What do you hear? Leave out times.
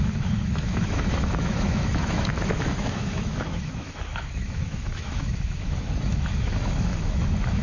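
Wind buffeting the microphone of a mountain biker riding the trail, with tyre noise and scattered clicks and rattles from the bike over the ground.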